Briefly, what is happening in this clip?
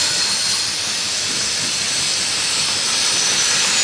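Loaded CSX coal cars rolling past on steel rails.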